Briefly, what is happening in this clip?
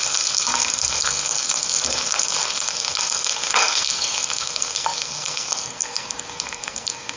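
Bacon rashers frying in a cast iron skillet, their fat rendering out.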